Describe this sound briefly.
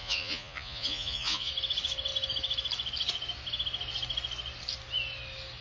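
Small birds chirping.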